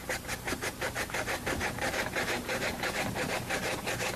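Zucchini pushed back and forth over a hand-held plastic mandoline's julienne blade, cutting thin strips: quiet, even rasping strokes, about five a second.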